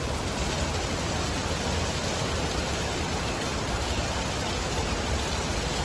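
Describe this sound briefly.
Steady rushing of a shallow river flowing over rocks and riffles.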